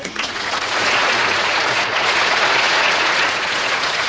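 Studio audience laughing and applauding, a steady wash that lasts about four seconds, opening with a woman's brief high-pitched giggle.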